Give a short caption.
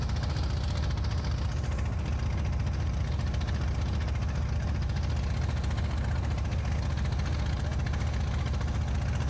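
Wooden boat's engine running steadily underway, a loud, even low drone with a fast pulse, with water rushing along the hull.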